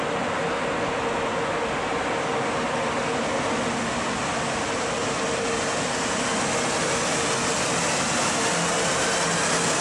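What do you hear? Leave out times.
Deutsche Bahn class 111 electric locomotive hauling double-deck coaches past at close range. Wheels run steadily on the rails under a steady hum, and several faint whines slowly rise in pitch as the train gathers speed.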